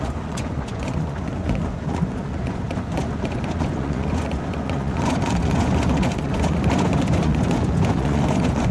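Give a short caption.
A car driving on a loose gravel dirt track, heard from inside the cabin: a steady rumble of engine and tyres on the stones, with many small clicks and knocks throughout.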